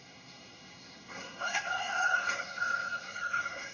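A rooster crowing once, a single drawn-out crow lasting about three seconds that begins nearly one and a half seconds in and trails off at the end.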